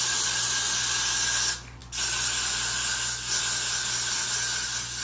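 Got2b Glued aerosol hair spray hissing in two long sprays, with a short break about two seconds in.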